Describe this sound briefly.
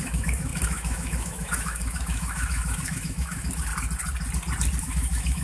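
1995 Suzuki Intruder 1400's V-twin engine idling steadily through Vance & Hines exhaust pipes while warming up from a cold start, a low uneven rumble.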